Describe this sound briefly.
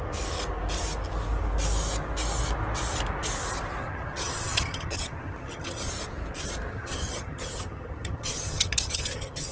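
Aerosol spray can of clear coat hissing in many short bursts one after another, with brief gaps between passes, as the protective clear layer goes onto a plastic part.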